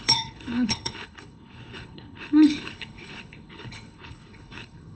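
A spoon clinking against a cereal bowl, one ringing clink about a third of a second in, amid close crunchy chewing of cereal flakes.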